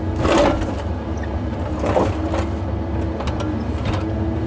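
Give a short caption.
Timber truck loading crane at work: a steady engine and hydraulic hum, with heavy knocks of logs in the grapple.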